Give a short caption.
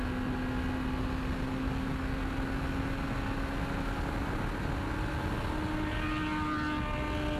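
Onboard sound of a Kawasaki Z900's inline-four engine pulling hard from low revs.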